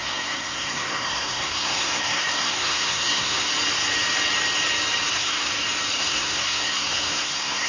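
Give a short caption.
Large band sawmill cutting lengthwise through a jackfruit log, a steady hissing whine of blade through wood.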